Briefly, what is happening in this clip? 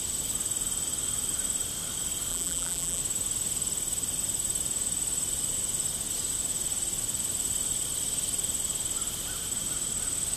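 Steady chorus of field insects trilling at two high pitches.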